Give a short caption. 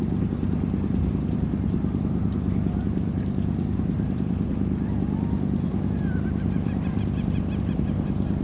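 Boat engine running steadily at an even pitch, a continuous low hum.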